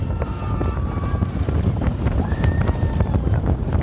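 Wind rushing over the microphone of a rider on a moving roller coaster, the Slinky Dog Dash Mack Rides coaster train, with a low running rumble underneath and a few faint thin high whines.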